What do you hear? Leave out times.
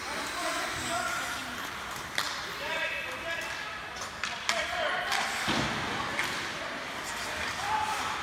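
Ice hockey game sounds in a rink: voices calling and shouting at intervals over a steady din, with sharp clacks of sticks and puck and occasional thuds against the boards.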